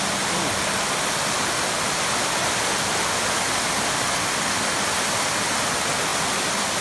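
Large forest stream rushing over boulders in whitewater rapids: a steady, unbroken rush of water.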